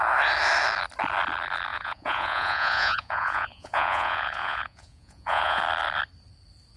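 Young kingfishers waiting for a parent, giving harsh, rasping begging calls in repeated bursts of about a second each, with two short pauses in the second half.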